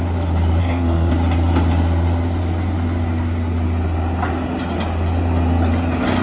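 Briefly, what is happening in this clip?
Hitachi EX200 excavator's diesel engine running with a low, steady drone, with brief knocks and clanks now and then.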